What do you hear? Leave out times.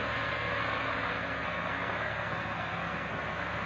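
Ford tractor diesel engines running hard under load, pulling a heavily loaded trolley across soft ploughed ground.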